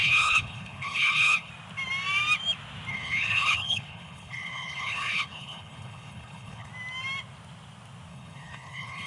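Bald eagle calling: a run of five loud, high, upward-sliding squeals about a second apart, then two fainter ones, over a steady low rumble.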